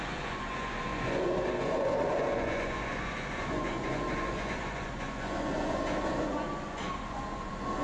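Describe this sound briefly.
A crane running steadily with a constant whine as it hoists a large steel duct section, swelling louder a few times.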